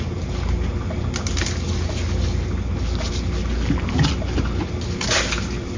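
Gloved hands handling a raw turkey and a seasoning container: a few short, faint clicks and rustles, the loudest about two-thirds of the way through, over a low steady background hum.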